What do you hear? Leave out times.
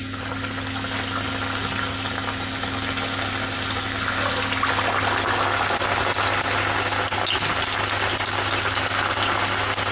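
Vegetable pakoras in gram-flour (besan) batter deep-frying in hot oil in a karahi: a steady sizzle full of small crackling pops.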